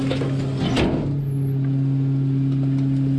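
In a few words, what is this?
garbage truck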